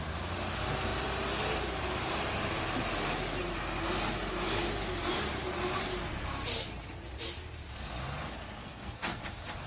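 Hyundai dump truck's diesel engine running while its hydraulic hoist raises the loaded bed to tip soil. Two brief sharp noises stand out, about six and nine seconds in.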